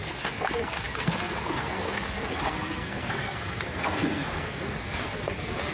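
Water sloshing, with scattered small splashes, in a flooded rice paddy over a steady rushing noise of water or wind.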